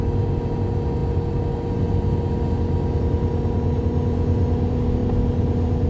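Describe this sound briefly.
Natural-gas engine and Voith automatic drivetrain of a MAN Lion's City G CNG articulated bus, heard from directly above the engine, running with a steady drone of several tones.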